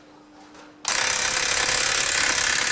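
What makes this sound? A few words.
impact wrench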